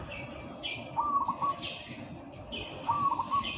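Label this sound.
zebra dove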